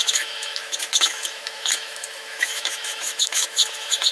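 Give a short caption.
Wooden spatula scraping and knocking against a pan and the rim of a ceramic jar as thick cooked lemon pickle is scooped into the jar.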